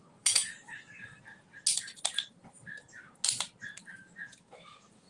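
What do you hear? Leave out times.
Scooter clutch shoe and torque drive parts being handled: about five sharp clicks and knocks of hard parts as they are turned over and set down.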